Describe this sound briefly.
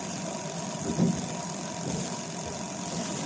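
Handheld laser marking machine running while it engraves a metal plate: a steady hum with a thin steady whine.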